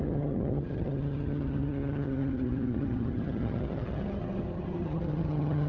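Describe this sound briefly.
Sport motorcycle engine running at a steady speed under a constant rush of wind and road noise.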